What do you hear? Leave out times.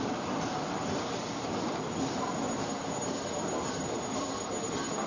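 LNER Class A3 Pacific steam locomotive 'Flying Scotsman' rolling slowly past at close range as it runs into the platform, a steady noise of its wheels and running gear.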